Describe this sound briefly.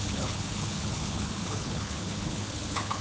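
Food sizzling on a hot flat-top griddle.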